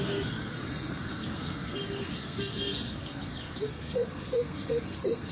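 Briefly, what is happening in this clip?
Many small birds chirping and calling in roadside trees.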